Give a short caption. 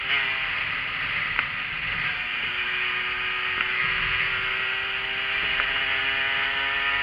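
Yamaha TZR50 two-stroke moped engine running on the move.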